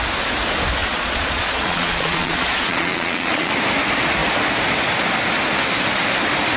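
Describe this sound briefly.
Small waterfall cascading over limestone boulders.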